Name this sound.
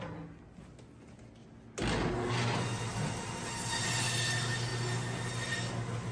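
band saw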